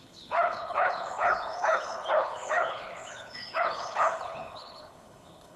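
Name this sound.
dog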